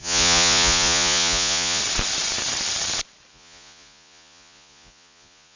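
Chopped tomato and capsicum hitting hot oil with whole spices in a kadai: a loud sizzle that cuts off suddenly about three seconds in, then faint light taps of a metal spatula stirring.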